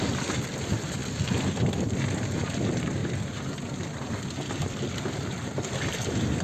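SUV driving slowly over a rutted mud track, heard from an open side window: a steady mix of engine running and tyre and body noise over the rough ground, with wind buffeting the microphone.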